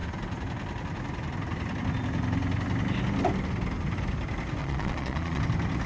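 Diesel engine of a mobile crane running steadily while it hoists a suspended forklift, growing a little louder partway through, with a single sharp metallic knock about three seconds in.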